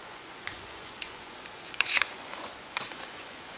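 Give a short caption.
Kitten's claws scratching and scrabbling at a cardboard scratcher pad, heard as a scattering of short scratches and clicks.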